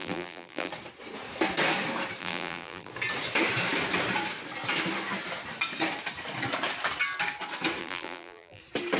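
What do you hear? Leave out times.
Irregular clattering and clinking of hard objects, one knock after another with short pauses between bursts.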